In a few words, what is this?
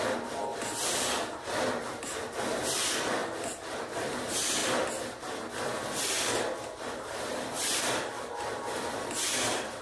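exercise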